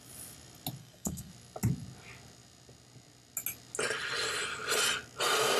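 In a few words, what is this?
computer mouse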